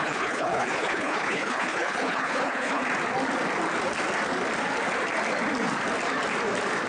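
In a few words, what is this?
applause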